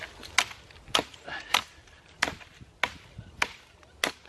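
Small hatchet chopping dry dead sticks into firewood, about eight sharp even strikes roughly every half second.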